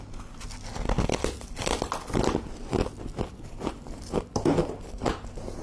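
Packed freezer frost being bitten and chewed close up: a rapid, irregular series of crisp crunches.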